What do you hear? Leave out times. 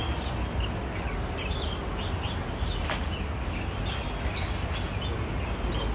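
Short bird chirps repeating on and off over a steady low rumble.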